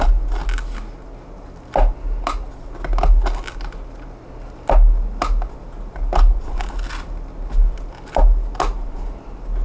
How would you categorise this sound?
Sound effects > Objects / House appliances